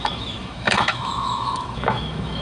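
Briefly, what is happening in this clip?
Small metal parts clinking and clicking as they are handled: a nut and washer, bolts and a 10 mm socket on the scooter's rear swingarm. The clicks come in scattered bursts.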